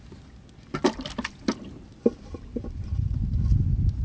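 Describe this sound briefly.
Water sloshing and splashing in irregular bursts, over a low rumble.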